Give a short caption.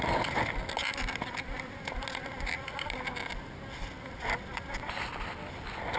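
Honeybees buzzing around their exposed colony and comb in an opened wall cavity, with scattered clicks and rustles of handling.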